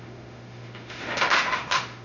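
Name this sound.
book pages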